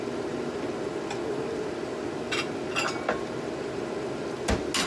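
Ceramic dishes clinking a few times, then a quick cluster of sharp knocks and clinks near the end as a bowl is fetched, over the steady hum of a kitchen range-hood fan.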